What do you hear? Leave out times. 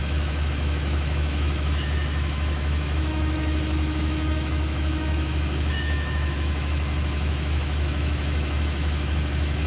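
Diesel engine of a stopped passenger train idling with a steady low hum.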